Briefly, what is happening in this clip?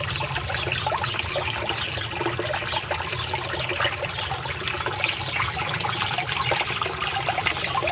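Water trickling and splashing steadily into a small garden pond.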